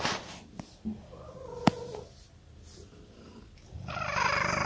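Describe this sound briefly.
Domestic cat purring steadily while being stroked. Several short rustling noises break in over it.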